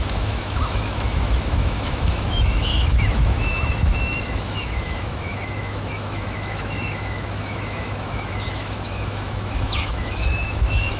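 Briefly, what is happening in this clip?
Woodland ambience: wild birds calling and chirping over a faint steady background.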